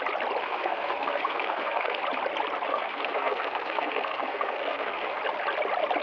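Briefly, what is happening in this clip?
Small stream flowing fast over a rock close by, a steady splashing babble with little irregular splashes throughout.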